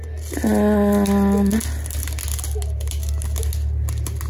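Small clear plastic bags of square resin diamond-painting drills crinkling and crackling as fingers handle them. About half a second in, a voice holds one flat-pitched vocal sound for about a second.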